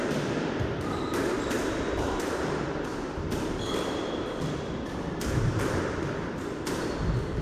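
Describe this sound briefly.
Squash rally: repeated sharp smacks of the ball off the racket strings and the court walls, with footsteps and short shoe squeaks on the wooden court floor.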